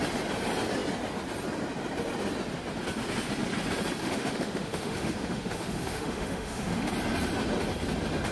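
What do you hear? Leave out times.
Freight train cars, autoracks and covered hoppers, rolling past: a steady rumble of steel wheels on rail with rhythmic clacking over the joints.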